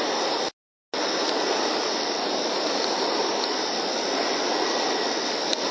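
Steady hiss from the thermal rifle scope's built-in microphone, with a brief cut to silence about half a second in and a faint click near the end.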